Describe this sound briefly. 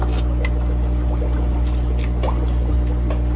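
Steady low electric hum with faint bubbling and trickling water from an aquarium's air-driven sponge filter and bubbler, with a few small clicks.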